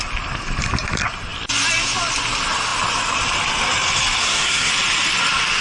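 A few knocks of a hand bumping the bike-mounted camera, then a steady rush of wind and road noise from riding a bicycle along a road with passing traffic.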